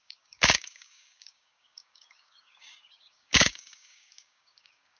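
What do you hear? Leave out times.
Suppressed 9mm AR-pattern carbine on a CMMG 9mm lower, fitted with a Bowers Vers 9S silencer, firing subsonic 9mm rounds semi-automatically.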